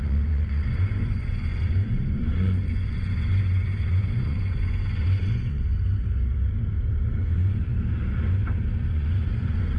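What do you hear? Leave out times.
Fullsize demolition derby car's engine running hard, heard from inside the car, its pitch rising and falling repeatedly as the driver revs it up and lets off.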